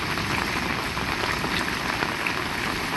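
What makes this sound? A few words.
rain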